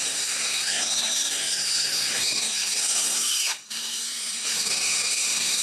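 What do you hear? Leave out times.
Cordless drill boring small pilot holes through plywood, in three runs. Each run starts with the motor whine rising as it spins up, and the pitch sags and recovers as the bit bites.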